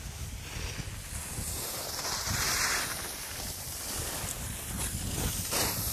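Wind buffeting the microphone in gusts: an uneven low rumble with a hiss that swells and fades.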